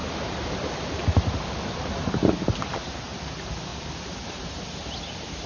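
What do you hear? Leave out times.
A small woodland waterfall rushing steadily over layered rock ledges into a pool.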